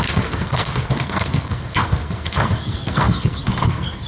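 Hoofbeats of a horse cantering on a sand arena: a steady, rhythmic run of dull thuds.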